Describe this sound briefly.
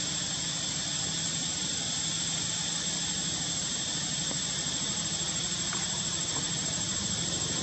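Steady, unbroken outdoor drone: a high, constant whine over a low engine-like hum, unchanging throughout.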